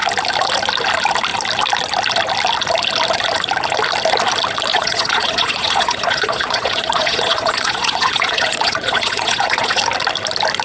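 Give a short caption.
Shallow stream trickling over stones and leaf litter, a steady, gentle burble of many small splashes.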